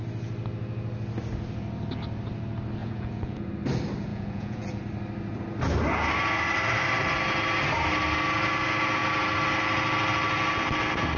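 Kilia 130 mm industrial mixer-mincer running with a low electric hum. About five and a half seconds in, a louder machine whir with several steady tones starts abruptly and keeps running as a drive motor switches on.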